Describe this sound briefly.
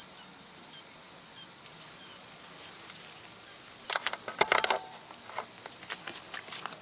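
Steady high-pitched chorus of insects such as crickets in grassy ground.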